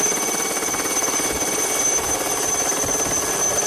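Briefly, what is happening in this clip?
Aérospatiale SA 315B Lama helicopter at close range: a steady high-pitched turbine whine over the fast chop of the main rotor.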